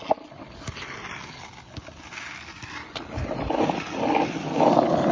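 Skateboard wheels rolling over rough asphalt, a steady coarse rolling noise with a few sharp clicks, growing louder about three and a half seconds in.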